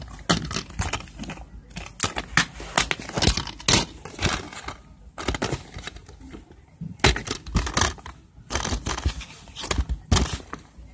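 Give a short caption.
Plastic DVD cases being handled close to the microphone: irregular clicks, snaps and rustling scrapes, with short pauses between.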